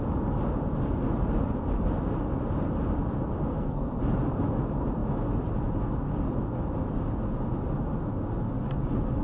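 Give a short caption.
Steady road and tyre noise of a car driving at highway speed, heard from inside the cabin, with no breaks or sudden sounds.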